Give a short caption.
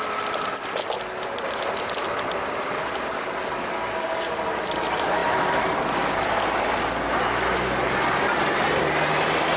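Riding noise from an Xplorer Ambassador electric scooter: a faint motor whine rising and falling in pitch with speed, over wind and tyre hiss, with scattered rattles and clicks as the scooter rolls over bumps.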